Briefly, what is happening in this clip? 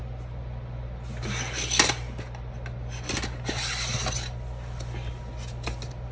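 Pen scratching on planner paper and a plastic ruler being handled and slid across the page.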